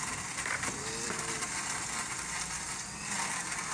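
Countertop electric blender running steadily, blending dragon fruit juice with ice.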